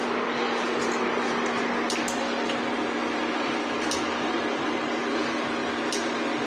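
Induction cooktop running on its keep-warm setting: a steady fan-like hum with a constant low drone, broken by a few irregular sharp clicks.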